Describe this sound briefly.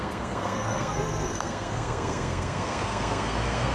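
Steady road traffic noise, a continuous low rumble of passing vehicles.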